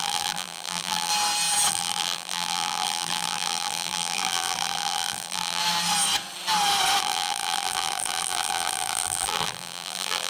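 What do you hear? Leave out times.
Rotary multifunction tool with a small burr grinding down a metal pin through a wooden screwdriver handle, to free the handle.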